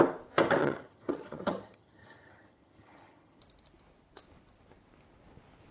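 Metal sockets and a ratchet being picked up and handled on a cloth shop towel: fumbling and handling noise in the first couple of seconds, then a quick run of about four light metallic clicks and, a moment later, one sharper clink.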